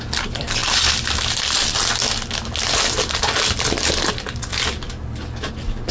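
Foil wrapper of a super jumbo baseball card pack crinkling and tearing as it is ripped open by hand. The crinkling runs for about five seconds, loudest around the middle, then dies down.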